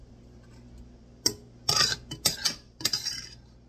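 A glass jar and a knife clinking and scraping against a stainless steel pot: one sharp clink about one and a half seconds in, then a quick run of knocks and short scrapes through the middle.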